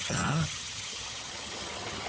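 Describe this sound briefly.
Steady rush of pouring water, like a waterfall.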